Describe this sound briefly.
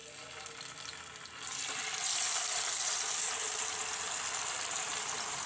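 Small marinated fish sizzling in hot oil in a frying pan as they are put in.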